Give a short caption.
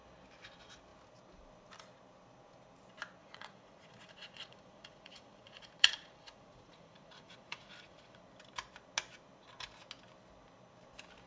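Thin plywood puzzle pieces clicking and tapping as they are pressed and snapped into the slots of a wooden 3D model, with soft scraping of wood against wood between.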